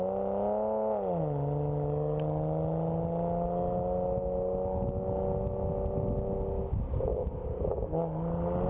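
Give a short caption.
BMW 335i's turbocharged straight-six through an AC Schnitzer rear silencer, heard close to the tailpipes while driving. The engine note climbs under acceleration and drops sharply at each upshift, several times over.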